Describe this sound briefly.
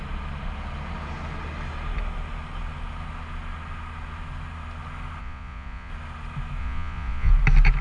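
Yamaha FZ6's inline-four engine running steadily at highway speed, with wind rushing over the camera's microphone.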